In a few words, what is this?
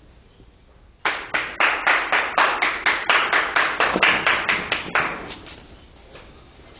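clicks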